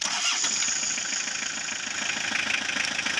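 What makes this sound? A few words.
diesel engine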